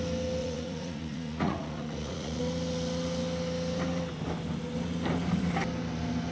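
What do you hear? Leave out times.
Cat excavator's diesel engine running steadily under load with a constant whine, and a few short sharp knocks as it works coal and rock.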